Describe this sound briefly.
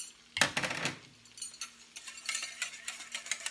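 A utensil stirring cornstarch into sauce in a stainless steel bowl, clinking and scraping against the metal in quick small clicks.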